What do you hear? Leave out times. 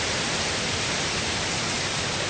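Hurricane rain and wind: a steady, even hiss that does not let up.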